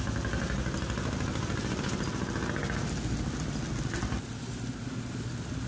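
A motor vehicle engine running close by, a low rapid rumble that drops away about four seconds in.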